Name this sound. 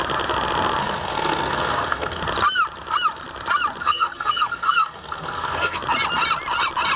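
goose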